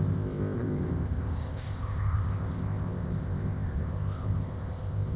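A bird repeating a short whistled call that rises and falls, every two seconds or so, over a low steady rumble.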